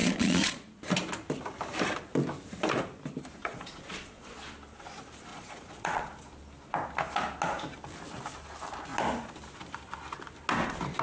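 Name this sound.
cordless drill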